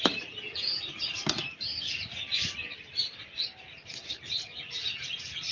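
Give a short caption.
Many small birds chirping continuously in rapid short calls.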